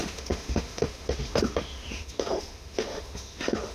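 Metal spoon stirring raw rice in a metal cooking pot: a run of irregular sharp clinks and scrapes of spoon against pot as the rice is turned in the oil and spices to fry.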